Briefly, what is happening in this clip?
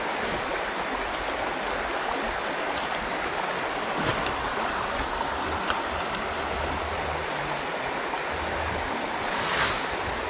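Shallow river water running over rocks, a steady rushing.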